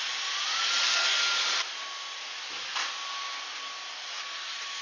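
Cordless stick vacuum cleaner running over a tile floor, a steady motor whine with a rush of air. The whine rises in pitch about half a second in and drops back just before two seconds. There is a short knock about three seconds in.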